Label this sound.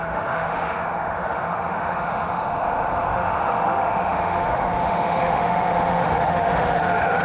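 model airplane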